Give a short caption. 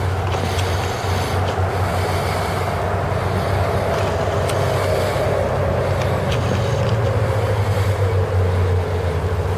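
Steady low hum of a motor vehicle engine running nearby.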